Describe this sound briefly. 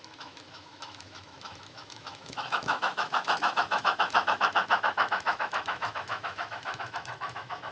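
Sound decoder in a Hornby OO model of a GWR Castle Class 4-6-0 steam locomotive, playing steam exhaust through its small speaker.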